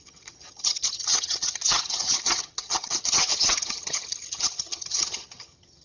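Foil trading-card pack wrapper being torn open and crinkled by hand: a dense crackling from about a second in that dies away near the end.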